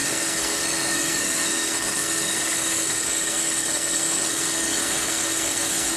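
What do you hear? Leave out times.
A metalworking machine running steadily while a steel bar feeds through its guide rollers: a constant motor hum with a high hiss that holds the same throughout.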